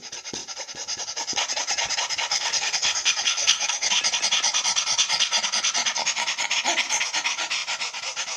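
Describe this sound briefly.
Beatboxing.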